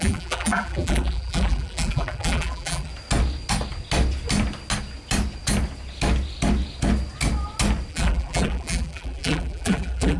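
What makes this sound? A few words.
knife chopping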